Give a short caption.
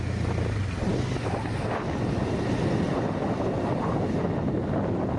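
Wind buffeting the microphone of a camera on a moving motorcycle.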